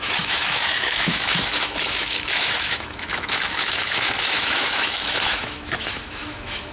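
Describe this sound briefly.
Cardboard box packaging and a paper instruction leaflet being handled and unpacked: crinkling and rustling with a few sharp little knocks.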